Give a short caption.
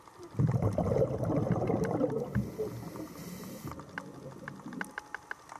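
Underwater audio from a camera in its housing.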